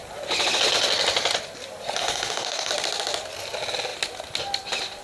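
Airsoft electric rifles firing on full auto: two fast, rattling bursts, each lasting about a second, the second starting about two seconds in. A few single shots follow near the end.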